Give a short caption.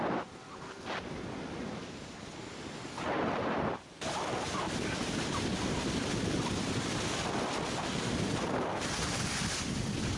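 Fast skiing: skis hissing over slushy spring snow with wind buffeting the microphone.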